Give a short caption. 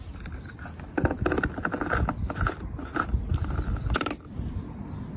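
Plastic fuel cap of a 2007 Kia Picanto being screwed back into the filler neck, a run of irregular clicks as it is turned and tightened.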